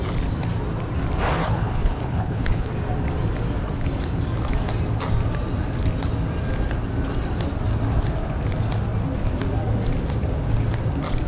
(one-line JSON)
{"title": "Via Giacomo Ciamician, Trieste, Italy - night walk", "date": "2013-09-07 00:41:00", "description": "street at night with steps", "latitude": "45.65", "longitude": "13.77", "altitude": "44", "timezone": "Europe/Rome"}